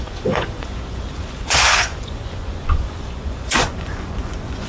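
Shovel digging a grave in soil: a few sharp strikes of the blade and short scraping bursts of dirt, about two seconds apart.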